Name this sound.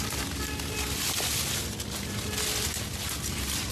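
rustling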